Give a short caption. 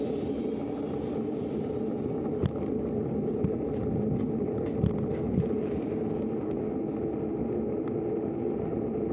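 Bicycle rolling along a concrete road: a steady rumble of tyre and wind noise.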